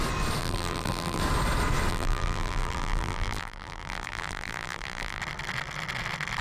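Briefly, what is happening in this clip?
Wind rush over the wing-mounted camera of an RC Cessna 182 model plane in flight, with the faint steady whine of its motor.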